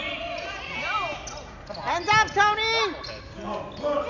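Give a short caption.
Basketball bouncing on a hardwood gym floor, mixed with scattered voices calling out, all echoing in the large gym hall.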